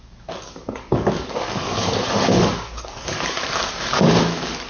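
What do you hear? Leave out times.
Rustling and handling of packaged products being sorted through in a box.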